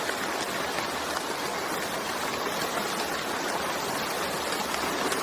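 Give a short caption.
Steady rainfall: a dense, even hiss of many drops, unchanging throughout.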